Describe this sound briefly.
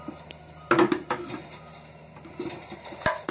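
Metal kitchen tongs and small plastic toy trash carts clacking and knocking against each other and a concrete floor. The sharp knocks come in scattered groups over a steady low hum.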